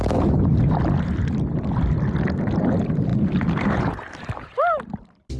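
A splash as a person jumps into the sea, then a muffled rush of bubbling water heard from under the surface for several seconds. A short high cry comes about four and a half seconds in, and the sound cuts off suddenly just before the end.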